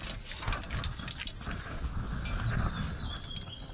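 Scattered small clicks and clinks of tools and parts being moved about on a cluttered metal workbench tray, with multimeter probe leads being handled.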